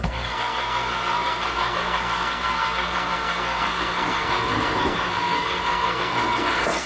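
Electric can opener's motor running steadily as it cuts around a can of corn, a whining hum with a brief rattle about seven seconds in.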